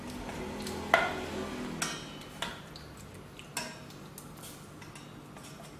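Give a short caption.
Sliced grilled pork sizzling in a stainless steel pot over a gas burner.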